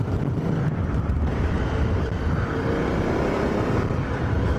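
Honda CRF250L's single-cylinder four-stroke engine running steadily as the motorcycle cruises along a paved road.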